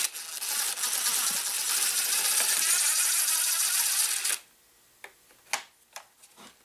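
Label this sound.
impact driver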